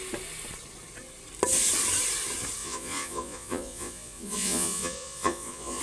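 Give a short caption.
Fried onion-tomato masala sizzling in hot oil as water is added.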